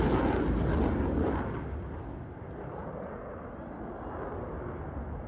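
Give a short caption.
Two military jets flying past overhead.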